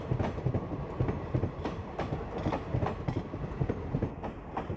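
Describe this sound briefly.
Indian Railways passenger coaches rolling past at close range, their wheels clattering over the rail joints in a steady, unbroken clickety-clack.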